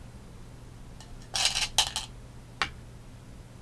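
Go stones clacking as they are handled and set down on a wooden Go board. A short flurry of clicks comes about one and a half seconds in, then a sharp clack at about two seconds, and one more light click just before three seconds.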